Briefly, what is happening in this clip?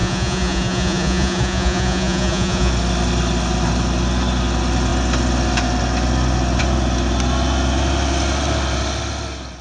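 Large farm tractor's diesel engine running steadily under load while pulling a multi-furrow reversible plough.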